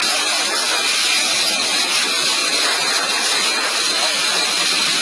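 Jet airliner's engines running as it moves along the runway: a steady rushing hiss with a faint high whine.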